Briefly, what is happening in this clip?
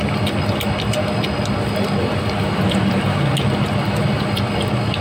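Kitten crunching dry kibble from a plate: faint, irregular little clicks over a steady low hum.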